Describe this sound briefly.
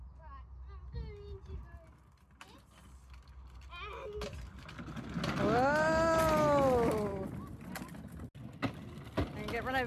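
Plastic wheels of a child's pedal ride-on toy tractor rolling along a tarmac path, a faint rumble with small clicks.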